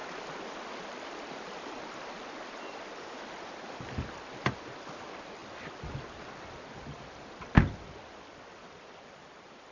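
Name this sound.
truck engine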